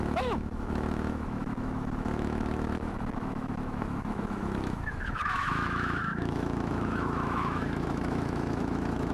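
Go-kart engine running hard, heard from the driver's seat. Around five seconds in, the engine note eases through a corner and a brief tyre squeal sounds twice, then the engine pulls steadily again.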